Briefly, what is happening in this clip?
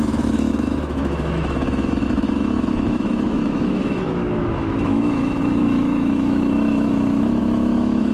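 Dirt bike engine running hard through an enduro test section, its revs rising and falling again and again as the throttle is worked.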